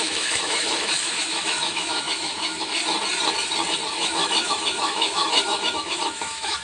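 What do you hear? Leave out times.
An egg hitting hot oil in a wok, sizzling at once with a sudden start and frying on steadily. A metal spatula scrapes and clinks against the wok as the egg is broken up.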